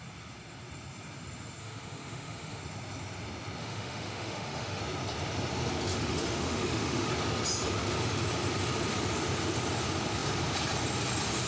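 Diesel multiple-unit railcar train coming in and running past, a rumble of wheels and engines that grows louder over the first half and then holds steady. A single sharp click is heard about seven and a half seconds in.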